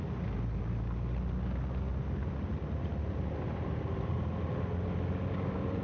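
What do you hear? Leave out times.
Rally car engine heard from inside the cabin, running hard with the revs rising and falling as the car is driven through bends.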